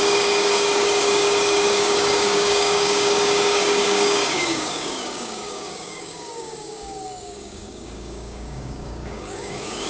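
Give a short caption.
Electric balloon pump running with a steady whine.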